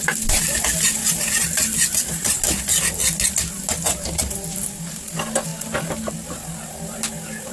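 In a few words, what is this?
frying food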